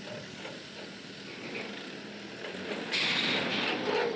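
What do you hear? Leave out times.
Escorts TRX15 pick-and-carry crane's Tata diesel engine running as the crane drives and manoeuvres.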